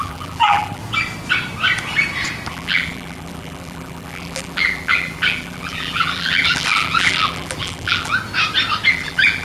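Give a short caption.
Several young dogs in kennel runs yapping and whining.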